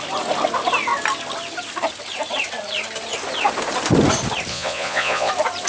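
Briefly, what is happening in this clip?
Ayam kampung (Indonesian native village chickens).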